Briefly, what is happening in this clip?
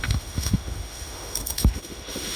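Dry twigs snapped by hand.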